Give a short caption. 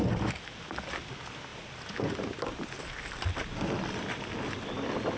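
Wind buffeting the microphone, with knocks and scrapes as a plastic sit-on-top kayak and its paddle are handled at the water's edge.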